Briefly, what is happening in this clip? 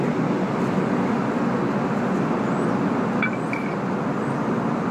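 Steady low hum and rumble.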